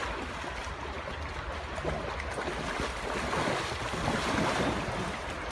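Water splashing and sloshing as a dog swims across a creek hauling a long branch, over the steady rush of the stream; the splashing is a little louder in the middle.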